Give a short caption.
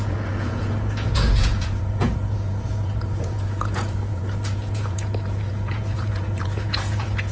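A person chewing and biting food, with small crunching clicks, over a steady low hum.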